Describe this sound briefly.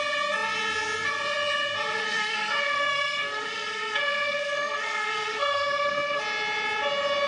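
Fire engines' two-tone sirens (German Martinshorn) sounding as the trucks drive by on an emergency run, the high and low notes alternating steadily.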